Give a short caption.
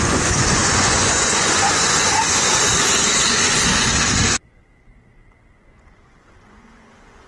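Loud rushing road and wind noise of a car passing at test speed, starting and cutting off abruptly. Only a faint steady high whine remains afterwards.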